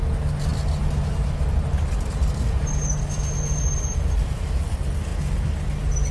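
Passenger cars of a train rolling slowly past, their steel wheels rumbling steadily on the rails. A thin high squeal comes in about three seconds in for over a second, and briefly again near the end.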